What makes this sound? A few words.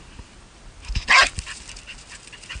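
dog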